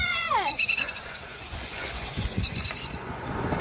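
A drawn-out, high-pitched cheering 'yeah' that falls in pitch and ends within the first second, followed by a low rumble of wind and the bike rolling over grass.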